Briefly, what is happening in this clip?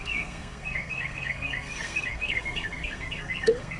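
A small bird chirping in quick repeated phrases.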